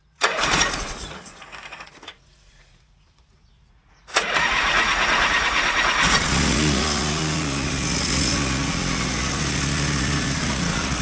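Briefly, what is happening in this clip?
Honda HT3813 riding mower's engine being started on a freshly fitted replacement carburetor.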